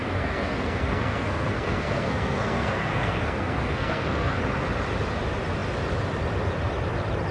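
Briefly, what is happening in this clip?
Boeing 747-8F freighter's four GEnx turbofan engines during the landing rollout just after touchdown.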